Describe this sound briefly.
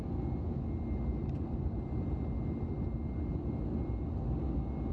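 Airbus A320 cabin noise heard from a window seat beside the engine.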